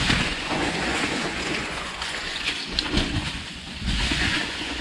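Mountain bike rolling down a steep dirt drop: tyres running over dirt and leaves, with the bike knocking and rattling over bumps a few times, and wind buffeting a GoPro's microphone.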